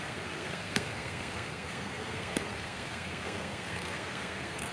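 A few small, sharp clicks and ticks from hands pulling apart a laptop battery pack, prying at the cells' wiring and temperature sensor, the loudest about a second in and a small cluster near the end, over a steady hiss.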